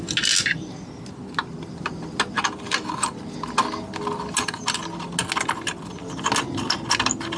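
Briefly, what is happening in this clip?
Socket ratchet clicking in quick runs as the bolts holding a scooter's plastic airbox are undone, mixed with knocks and rattles from the plastic airbox being handled.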